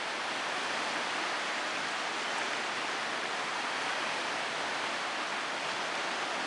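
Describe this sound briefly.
Creek in flash flood, its fast floodwater rushing and churning in a steady, unbroken rush.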